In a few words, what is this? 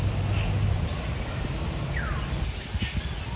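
birds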